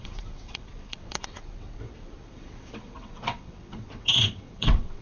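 Scattered light clicks and a loud knock about four and a half seconds in, then a cat starts meowing near the end.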